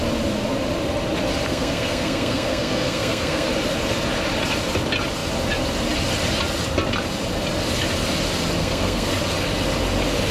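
Vegetables sizzling in a wok over a gas wok burner that runs steadily underneath, with a metal ladle scraping and knocking against the wok as they are stir-fried; a few sharp knocks about halfway through.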